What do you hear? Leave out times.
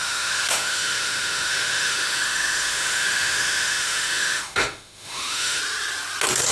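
Homemade mini quadcopter's small electric motors and propellers.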